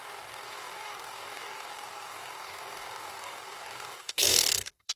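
Film projector running with a steady mechanical whir. About four seconds in there is a loud half-second burst of noise, then two short clicks, and the sound cuts off.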